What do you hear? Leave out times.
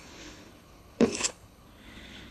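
Metal knife slicing through kinetic sand.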